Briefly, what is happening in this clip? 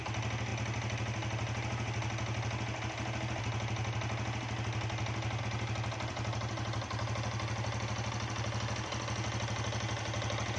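Yamaha Jupiter Z1 fuel-injected single-cylinder four-stroke engine running at a steady speed with a rough, rhythmic tek-tek-tek knock. The mechanic takes the knock for a worn, loose connecting rod.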